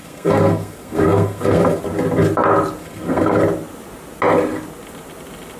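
Metal parts of a meat grinder scraping against the barrel as the cutting plate and screw auger are pulled out, in about seven short grating scrapes that stop about four and a half seconds in.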